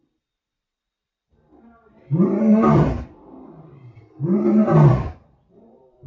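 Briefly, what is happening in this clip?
Lion roaring.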